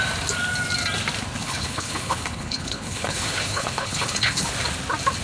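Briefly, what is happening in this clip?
Chickens clucking in short scattered calls, with the light rustle of fried grasshoppers being tossed by gloved hands in a steel bowl.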